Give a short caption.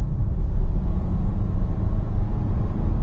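Four-cylinder turbodiesel of a DS7 Crossback 2.0 BlueHDi 180 and its tyre and road noise, heard from inside the cabin as the car gathers speed from about 40 to 80 km/h. Under a steady low rumble, the engine note rises in a few stretches.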